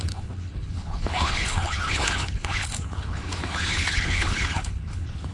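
Spinning reel being cranked to bring in a hooked fish, a scratchy whirring in two stretches, the first about a second in, over a steady low rumble.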